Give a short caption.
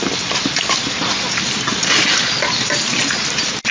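Hands rubbing seasoning and sauce into raw whole chickens in a stainless-steel bowl: faint, irregular soft slaps and clicks of wet handling.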